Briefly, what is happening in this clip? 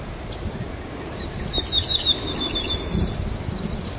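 Songbirds chirping on and off over a faint pulsing insect trill.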